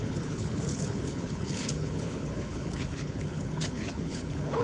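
Steady outdoor background noise with a low rumble, a few light clicks, and one short rising squeak near the end.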